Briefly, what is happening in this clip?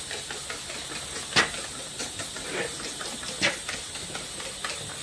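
Hand trigger spray bottle squirting soapy water round a steel tractor wheel rim: faint short spritzes now and then, with small clicks and rustles between.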